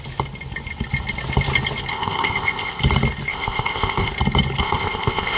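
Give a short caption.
Green plastic saucer-style hamster wheel rattling and clicking on its central pivot as a dwarf hamster runs on it, in spells of quick clattering with quieter stretches between.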